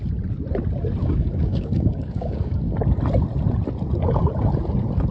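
Water splashing and lapping around an inflatable kayak under way, in many short irregular splashes, over a steady low wind rumble on the microphone.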